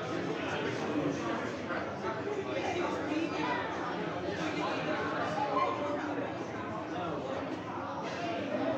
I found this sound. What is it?
Soundscapes > Indoors
Bar crowd ambience
the sound of a busy pub or crowd of people, merging of multiple recordings of the interiors of various pubs as to achieve an effect where there is no discernible sound of a conversation.
public-chatter, bar, crowd, people, pub, public